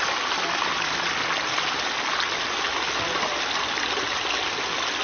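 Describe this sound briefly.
Small pondless waterfall: water spilling over boulder drops and splashing into a foamy basin, a steady rushing splash that shifts in tone a few times.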